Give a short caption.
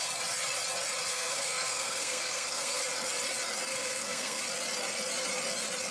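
Ice auger drilling a hole through lake ice.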